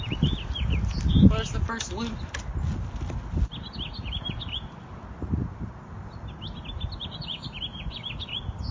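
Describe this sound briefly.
Small birds chirping on and off over the low rumble of wind buffeting the microphone.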